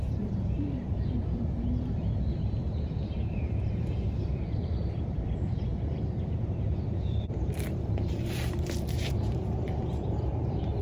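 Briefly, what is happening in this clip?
Backyard ambience.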